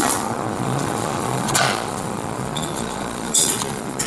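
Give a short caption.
Light metallic clicks and clinks from steel ladder tree-stand tube sections and hardware being handled and fitted together, a handful of separate short knocks.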